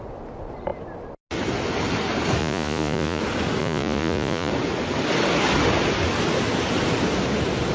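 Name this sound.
rushing noise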